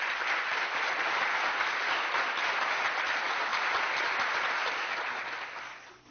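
Applause, a dense steady clapping that holds for about six seconds and then fades out, with a short low thump just before the end.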